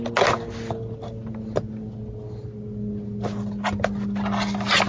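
Cardboard package being opened and handled: a sharp snap about half a second in, then faint scattered taps and rustles over a soft steady hum.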